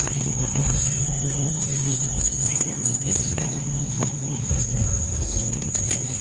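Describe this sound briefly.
A steady, high-pitched chorus of night insects such as crickets, over a low steady hum, with scattered small crackling clicks throughout.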